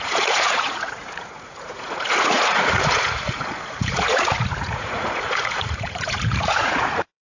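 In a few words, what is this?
waves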